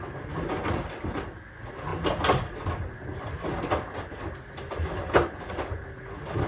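Hoover H-Wash 350 front-loading washing machine tumbling a load of wet towels, the laundry sloshing and thudding softly in the drum at an uneven beat. The tumbling stops just before the end.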